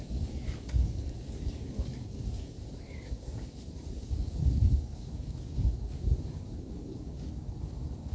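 Uneven low rumble of wind buffeting the microphone, swelling a little about halfway through, with no clear event.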